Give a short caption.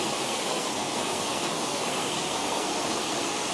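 Waterfall cascading over stepped rock ledges: a steady, full rush of falling and tumbling water.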